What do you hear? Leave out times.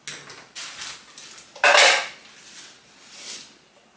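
Knocks and clunks of a portable electric sewing machine being set down on a wooden desk and its power cord being handled. There are several separate sharp knocks.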